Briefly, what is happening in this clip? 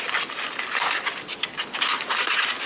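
Red origami paper crinkling and crackling in the hands as it is folded and pressed into a rose shape. The crackles are irregular.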